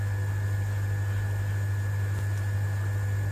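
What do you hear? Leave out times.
Hot air rework station running, a steady low hum with a faint airy hiss.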